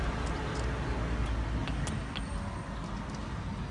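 Light metallic clinks of scooter belt-drive parts being handled as the clutch bell is fitted back on, with a few sharp clicks between about one and a half and two and a half seconds in, over a steady low rumble.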